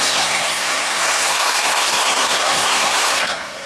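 Automatic carton sealing machine working a box through. There is a sharp click at the start, then a steady, noisy mechanical rasp for about three and a half seconds that stops shortly before the end.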